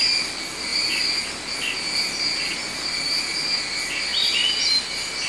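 Insect chorus trilling steadily at a high pitch, with short chirps repeating about once a second and a brief rising call a little past four seconds in.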